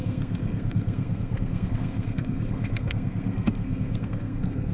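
Small boat outboard motor running steadily on an inflatable dinghy, a low even drone, with a few light clicks about three seconds in.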